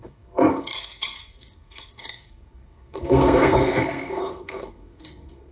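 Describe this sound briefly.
Small aquarium stones clinking and rattling in about six separate bursts as handfuls are scooped from a mug and dropped onto the soil of a ceramic succulent pot as top dressing.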